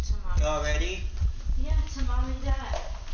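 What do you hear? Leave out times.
A person's indistinct voice over a heavy low rumble, with scattered clicks and knocks.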